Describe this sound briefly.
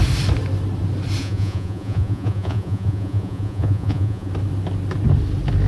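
Inside a car driving in the rain.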